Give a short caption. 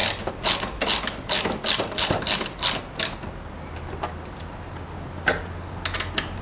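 Hand socket ratchet clicking as a bolt is screwed in and snugged down, in runs of quick back-strokes broken by short pauses.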